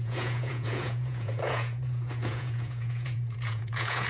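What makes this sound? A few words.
packaging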